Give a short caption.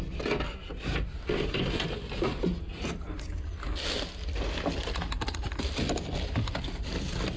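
Rummaging through trash: black plastic garbage bags rustling and crinkling, with cardboard boxes and wooden signs scraping and knocking in quick, irregular clatters over a steady low rumble.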